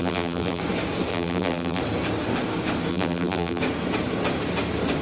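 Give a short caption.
Pillow pack cut-and-wrap machine for chew bars running: a fast, even mechanical clatter over a steady hum.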